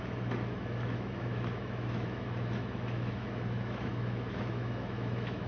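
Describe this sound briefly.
Steady low hum of a rolled-ice-cream machine's refrigerated steel plate, with scattered light clicks and scrapes as metal spatulas work the ice cream on the plate.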